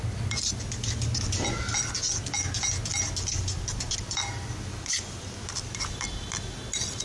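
Kitchen knife blade beating a raw egg in a terracotta bowl, tapping and scraping against the bowl in quick, irregular clicks. The clicks grow sparser in the last few seconds.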